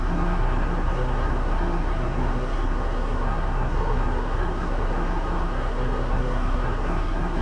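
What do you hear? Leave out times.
Scammell S26 heavy-haulage tractor's diesel engine idling steadily, heard from inside the cab.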